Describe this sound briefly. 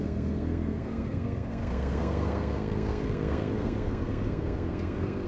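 Yamaha dirt bike engine under way, its pitch rising and falling again and again as it is revved and accelerated, over a steady low rumble.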